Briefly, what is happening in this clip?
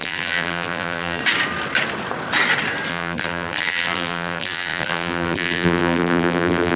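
Hand tools scraping and striking railway ballast stones as workers spread ballast under the rails: about a dozen sharp, irregular scrapes and clinks.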